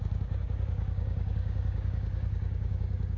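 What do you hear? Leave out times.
2018 Polaris RZR XP Turbo's turbocharged twin-cylinder engine idling steadily.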